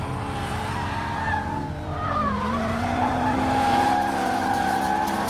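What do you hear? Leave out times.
Drift cars' engines revving hard at high revs, their pitch rising and falling as the cars slide through the course, with tyres squealing.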